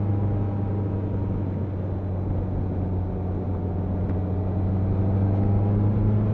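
Motorcycle engine running at steady cruising revs, heard from the rider's seat as an even hum, rising a little in pitch and level over the last couple of seconds.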